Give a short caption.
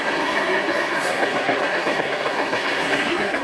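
Freight train of Norfolk Southern covered hopper cars rolling past steadily.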